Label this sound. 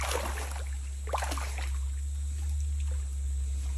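water splashing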